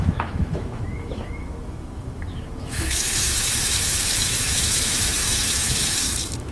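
Kitchen sink faucet turned on about two and a half seconds in, water running in a steady stream into the sink, then shut off a few seconds later.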